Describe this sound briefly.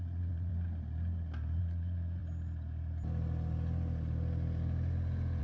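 SANY SY16C mini excavator's diesel engine running steadily.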